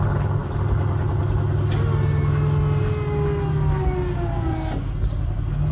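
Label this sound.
vehicle engine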